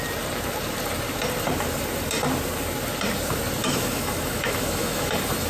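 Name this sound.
frying food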